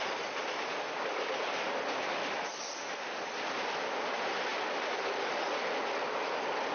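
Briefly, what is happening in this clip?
Two trains passing on a rail bridge.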